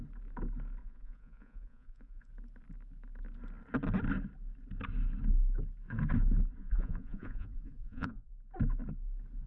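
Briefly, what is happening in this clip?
Kayak hull scraping and knocking against the edge of a wooden dock as it is dragged up out of the water, in several rough bursts with sharp knocks between them.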